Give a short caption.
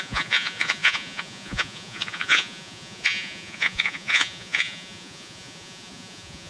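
A hand-held deer rattle is worked in bursts of rapid clattering clicks, mimicking two bucks sparring. It runs as a series of short rattling bouts with brief pauses between them.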